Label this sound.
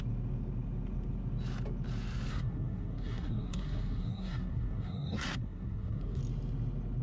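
reciprocating saw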